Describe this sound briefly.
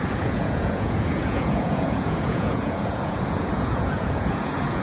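Ocean surf breaking and washing up over wet sand: a steady rush of waves, with wind rumbling on the microphone.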